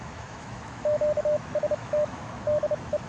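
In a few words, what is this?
Morse code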